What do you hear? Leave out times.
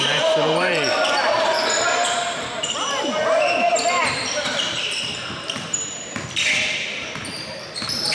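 Basketball game in an echoing gymnasium: the ball bouncing on the hardwood court, with players and spectators calling out throughout and a few short squeaks.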